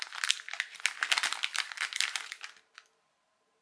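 Clear plastic packet crinkling as a small ESC is worked out of it by hand. The crinkling stops after nearly three seconds, followed by a single click.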